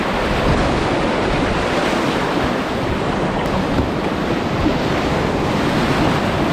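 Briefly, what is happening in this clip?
Whitewater rapids rushing in a steady, unbroken wash of noise, with wind buffeting the microphone.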